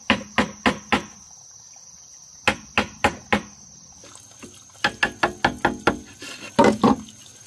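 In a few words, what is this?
wood knocking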